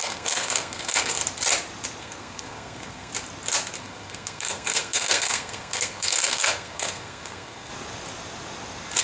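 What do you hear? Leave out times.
Square-1 puzzle being speed-solved: rapid runs of plastic clicks and clacks from layer twists and slice turns, broken by short pauses between move sequences.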